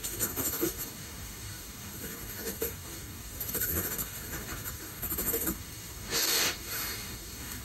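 Pencil drawing on sketchbook paper: faint, irregular short strokes, with one louder stroke lasting about half a second roughly six seconds in.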